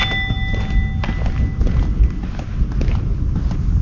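Footsteps with soft irregular knocks over a low rumble, while a bell-like chime rings and fades away over the first second or two.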